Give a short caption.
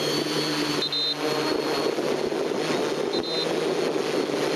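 Quadcopter's electric motors and propellers running up close: a loud buzzing whine with rushing air, its pitch repeatedly rising and falling as the throttle changes in flight.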